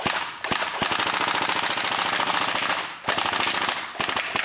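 Airsoft AUG rifle firing: a few single shots about a quarter to half a second apart, then a rapid full-auto burst of about two seconds, a short break, and a second burst of just under a second.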